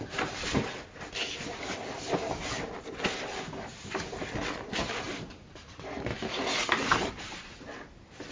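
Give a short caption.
A cardboard board-game box and its paper contents being handled: on-and-off rustling and rubbing, with occasional light taps.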